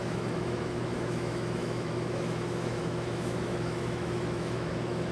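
Steady mechanical hum: a constant low drone with a faint higher tone over an even hiss, with no change in level.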